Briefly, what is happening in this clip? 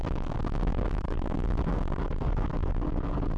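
2017 Subaru BRZ's 2.0-litre flat-four engine pulling hard as the car accelerates to nearly 90 mph.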